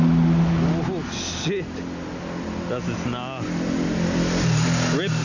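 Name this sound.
car engine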